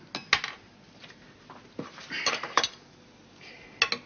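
Cutlery and dinner plates clinking on a table: a scatter of sharp clinks with a couple of short scrapes.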